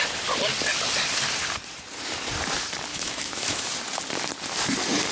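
An excited Siberian husky whining and yelping on its leash. About one and a half seconds in this gives way to brush rustling and twigs crackling underfoot as the dog and walker push through forest undergrowth.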